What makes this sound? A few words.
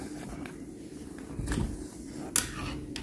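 clothes hanger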